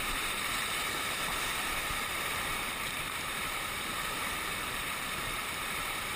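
Steady rushing of sea surf washing over a flat rocky shore ledge.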